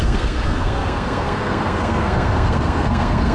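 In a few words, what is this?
traffic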